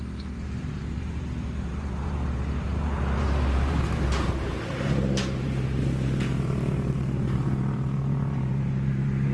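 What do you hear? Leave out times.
Road traffic: motor vehicle engines running with a steady drone.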